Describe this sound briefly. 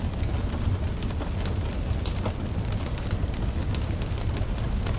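Wood fire crackling, with frequent irregular sharp pops over a steady low rumble, mixed with the soft, even hiss of light rain.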